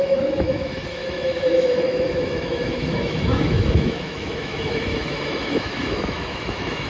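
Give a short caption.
Class 390 Pendolino electric train running slowly past at the platform as it arrives.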